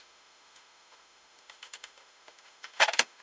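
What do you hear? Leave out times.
Metalworking on a small brass fitting clamped in a bench vise. There are two stretches of steady high-pitched noise.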